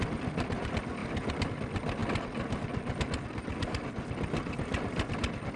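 Diesel engine driving the tubewell boring pump, running steadily with a fast even chugging and frequent sharp ticks over it.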